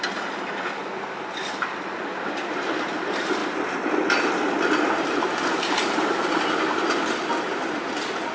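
TTC CLRV streetcar rolling through a street-track junction: its steel wheels run on the rails with a steady rumble and occasional clicks over the switches and crossings, getting a little louder in the middle and easing off near the end.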